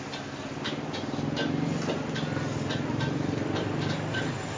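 A motorbike engine passing on the road, its note swelling from about a second in and fading near the end, over a steady hiss, with a few light clinks.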